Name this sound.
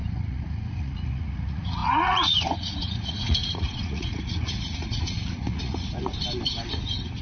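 bulls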